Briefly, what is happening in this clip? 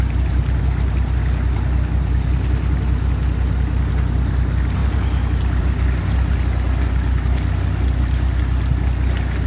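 Off-road vehicle engine running steadily with a low, unchanging hum under a constant noisy wash.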